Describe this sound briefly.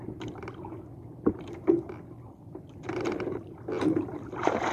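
A handline being hauled in hand over hand from a small outrigger boat, with a few dull knocks on the hull.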